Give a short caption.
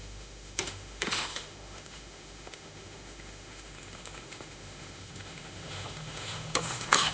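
Chicken masala gravy sizzling in a stainless steel kadai while a steel ladle stirs it.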